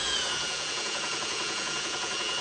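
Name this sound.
electric drill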